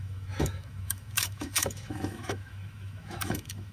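Rifle fire from 7.62 mm FAL-pattern rifles: sharp single shots, with two loud shots about a third of a second apart roughly one and a half seconds in and fainter shots before and after.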